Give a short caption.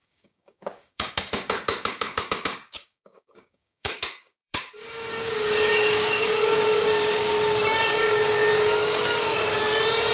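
Hand chisel working loose strips of wood flooring in short bursts of rapid scraping strokes, with pauses between them.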